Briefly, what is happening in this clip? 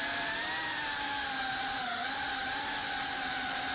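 FPV racing quadcopter's brushless motors and propellers whining, the pitch rising and falling with the throttle.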